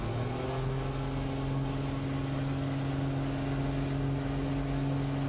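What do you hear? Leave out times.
Slick 540 aerobatic aircraft's six-cylinder Lycoming piston engine heard from inside the cockpit.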